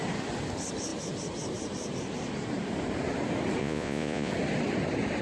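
Surf washing on the shore with wind rumbling on the microphone.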